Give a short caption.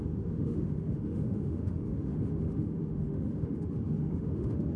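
Airbus A320-214 cabin noise during the climb just after takeoff: its CFM56-5B turbofan engines at climb thrust and the rushing air give a steady, low noise, heard from inside the cabin.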